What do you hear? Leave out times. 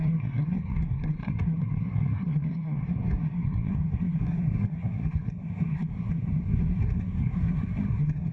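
Loud, steady low rumble of wind buffeting a GoPro camera's microphone on a road bike's front mount while riding at race speed.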